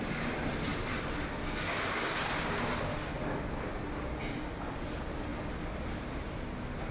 New Taipei City, Taiwan - Construction
9 November 2012